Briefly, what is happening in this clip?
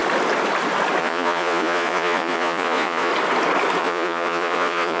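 Shallow stream water running steadily over rocks.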